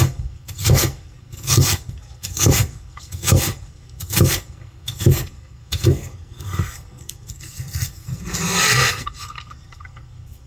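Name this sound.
knife chopping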